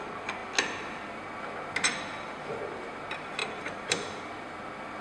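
Sharp metallic clicks and knocks of a chuck key turning the cam lock screws on a centre lathe's spindle nose, locking a three-jaw chuck in place; about half a dozen separate clicks, irregularly spaced, the loudest about two and four seconds in.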